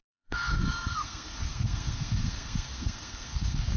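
Wind buffeting a phone's microphone outdoors: irregular low rumbling gusts over a faint steady hiss. A short clear high tone sounds about half a second in and lasts under a second.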